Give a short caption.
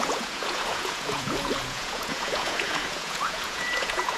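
Floodwater sloshing and splashing as several people wade through it at shin to knee depth, a continuous run of irregular splashes from legs pushing through the water.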